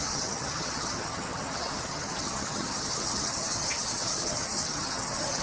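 A steady chorus of cicadas, a dense high-pitched buzzing hiss that holds at an even level.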